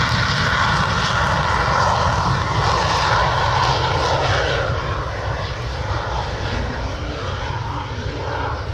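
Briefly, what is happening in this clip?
Engines of two military aircraft running loudly on the runway and through their takeoff.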